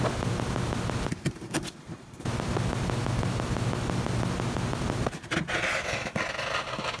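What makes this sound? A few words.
rotary cutter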